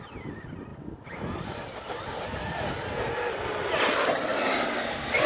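Traxxas X-Maxx RC monster truck's brushless electric drive and tyres running on asphalt as it drives up, growing louder as it approaches and loudest as it passes close about three and a half to five seconds in.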